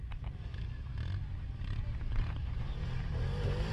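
Side-by-side UTV engine running in loose sand, getting louder and revving up with a rising pitch near the end as it pulls through the sand. A few sharp knocks sound over it.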